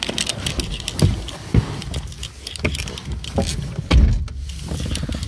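Clicks, knocks and rustling of people settling into a car, then a car door shutting with a heavy thud about three and a half seconds in.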